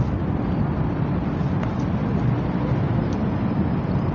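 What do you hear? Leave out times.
Steady outdoor background noise, a low rumble with hiss over it, with a few faint clicks and crinkles of a plastic glove and styrofoam food box being handled.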